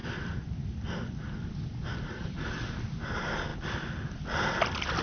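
Wading footsteps splashing through shallow, flooded grass, an even rhythm of about one step every two-thirds of a second.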